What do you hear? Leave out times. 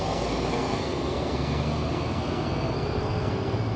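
A 2008 New Flyer transit bus's engine running steadily as the bus drives along, heard from inside the passenger cabin.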